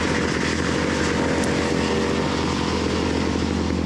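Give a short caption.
Engine running steadily with a constant low hum.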